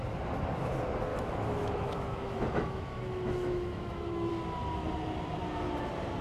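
Keikyu New 1000 series train's Toyo IGBT-VVVF inverter and traction motors whining in slowly falling tones as the train brakes into a station, over the steady rumble of wheels on rail, heard from inside the car. A single sharp click about two and a half seconds in.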